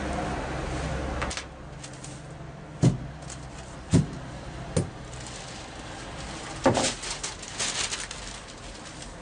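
Heavy metal pattern weights knocked down one at a time on a cutting table, four sharp knocks with the loudest about six and a half seconds in, and paper pattern sheets rustling as they are smoothed over fabric. A steady machine hum runs underneath at first and cuts off about one and a half seconds in.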